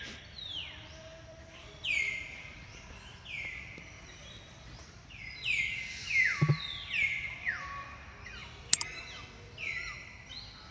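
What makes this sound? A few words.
bird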